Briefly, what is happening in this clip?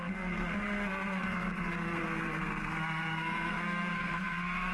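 Onboard sound of a laydown road-racing kart's engine running hard.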